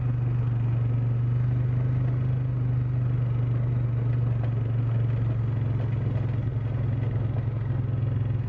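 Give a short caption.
ATV (four-wheeler) engine running at a steady speed while being ridden, heard from the rider's seat: a loud, even low engine drone with no revving.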